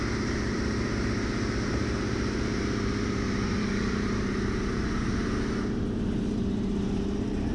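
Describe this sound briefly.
High-pressure washer spray hissing over a steady mechanical drone from running machinery.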